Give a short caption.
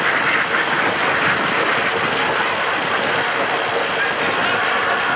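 Steady crowd noise from the stands of a velodrome: many voices blended into a continuous din, with no single voice standing out.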